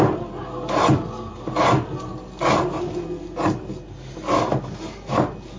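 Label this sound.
knife cutting rope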